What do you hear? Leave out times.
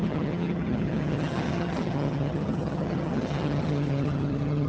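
Airbus A321 jet airliner's twin engines at take-off power as it climbs away overhead: a deep, steady rumble that slowly fades as the aircraft recedes.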